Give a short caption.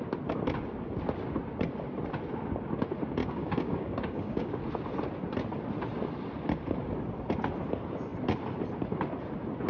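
Many fireworks and firecrackers going off at a distance without a break: a continuous rumble of overlapping bangs with frequent sharper cracks on top.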